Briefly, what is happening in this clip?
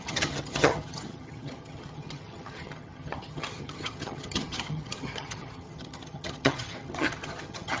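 Parchment paper and a disposable aluminium foil pan crinkling and clicking irregularly as hands press and pinch pizza dough into the pan.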